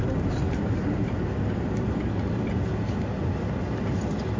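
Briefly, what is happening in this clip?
Car driving slowly over a rough, rutted dirt road: a steady low rumble of engine and tyres, with a few light knocks and rattles from the bumpy surface.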